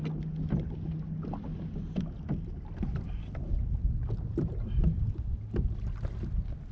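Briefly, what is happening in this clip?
Wind buffeting the microphone over water moving against a fishing kayak's hull.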